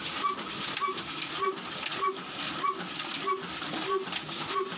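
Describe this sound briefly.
Old Ruston Hornsby diesel engine running steadily, turning its flywheel and belt pulley.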